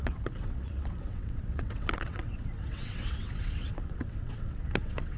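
Raindrops tapping irregularly on an umbrella, with a steady low rumble underneath and a brief rustle a little past halfway.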